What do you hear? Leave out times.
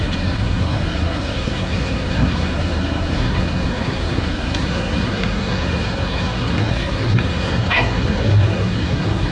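Street traffic on a slush-covered road: car tyres running through wet snow and engines passing, a steady wash of noise.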